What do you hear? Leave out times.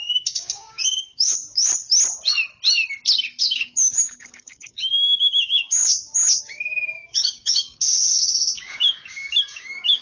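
White-rumped shama (murai batu) singing nonstop: a varied run of loud whistled phrases, fast trills and rapid clicks.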